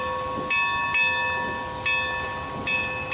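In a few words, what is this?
locomotive bell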